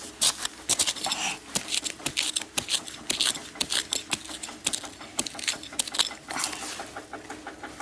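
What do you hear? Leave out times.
Loose soil crumbling and pattering as gloved hands scrape and scoop dirt into a hole, a dense run of small gritty crackles and ticks.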